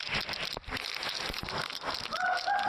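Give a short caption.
Water sloshing and splashing inside a rolling hydro-zorb ball, with rapid crackling knocks from the plastic shell, starting abruptly.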